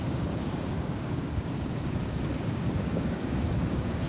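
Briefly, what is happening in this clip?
Steady rushing noise of Niagara Falls' falling water, with wind buffeting the microphone.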